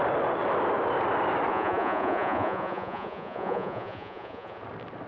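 Jet aircraft flying past overhead: a loud, even rushing engine noise with a faint high whine dropping slightly in pitch. The noise fades away over the last two seconds.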